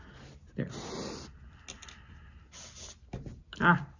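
A sashiko needle and thread pulled through layered fabric, with the cloth handled in the hands: a rustling, scratchy swish about a second in, lasting under a second, and smaller rustles after it.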